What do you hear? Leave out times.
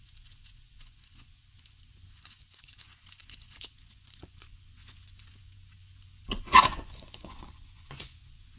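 Packaging being handled: plastic bags crinkling and small cardboard boxes scraping and knocking, in intermittent bursts with several sharp knocks.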